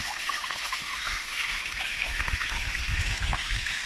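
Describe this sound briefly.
A small brook trickling and running over rocks, steady throughout.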